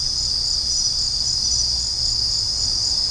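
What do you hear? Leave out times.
Night chorus of crickets, including bell crickets (suzumushi), a steady high-pitched trilling with a fast pulsing texture.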